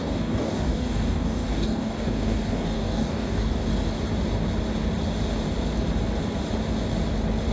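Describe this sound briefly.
Steady mechanical hum, like a fan or extractor running.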